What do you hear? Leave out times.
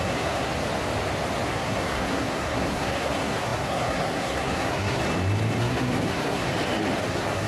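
Swollen, muddy floodwater rushing over gravel and stones in a steady, full rush: the river still running strong days after the flood.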